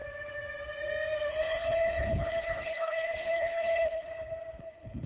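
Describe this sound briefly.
Steam locomotive whistle.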